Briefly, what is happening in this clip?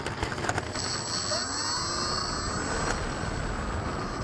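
Electric motor of an FMS Stuka RC model plane whining over heavy rumble from wind and vibration on the onboard camera.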